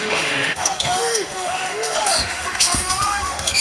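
Basketball being dribbled on a hardwood court, with a series of sharp bounces and players' voices calling out, all heard clearly with little crowd noise in a largely empty arena.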